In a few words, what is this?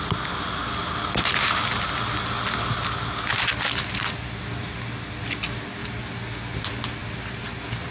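leaf rustle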